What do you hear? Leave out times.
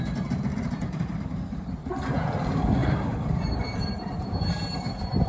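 Fowler diesel shunting locomotive running as it hauls a brake van along curving track: a steady low engine rumble with wheel noise and some squeal from the wheels on the curve.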